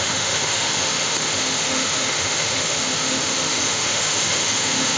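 Dodge Caravan engine idling, warmed up to operating temperature, heard from underneath the car as a steady hum under an even rushing noise.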